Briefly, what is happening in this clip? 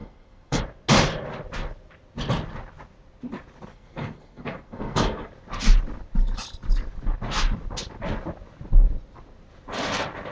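Irregular knocks, clicks and rustling.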